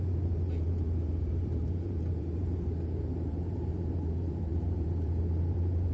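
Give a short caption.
Bombardier Dash 8 Q400 turboprop engines and propellers heard inside the passenger cabin in the climb after take-off: a loud, steady drone with a strong low propeller hum.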